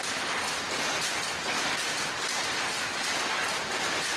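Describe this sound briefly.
Dense, steady clatter of power looms running, a continuous rapid ticking with no pauses.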